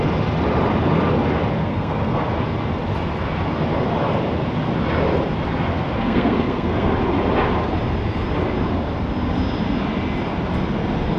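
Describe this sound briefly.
Boeing 737 MAX 8's CFM LEAP-1B jet engines at takeoff thrust during the takeoff roll and liftoff.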